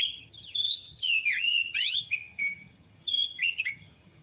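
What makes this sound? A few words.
magpie-robin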